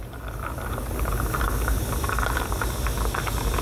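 Fizzing hiss of antacid tablets reacting in a vinegar mixture as it is stirred with a plastic spoon, with many small clicks of the spoon in the glass. The fizz grows louder about a second in.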